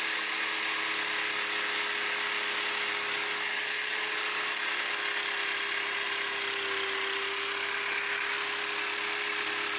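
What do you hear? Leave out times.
Electric jigsaw running steadily, its blade cutting along a curved line through a wooden board: a steady motor whine under the rasp of the reciprocating blade in the wood.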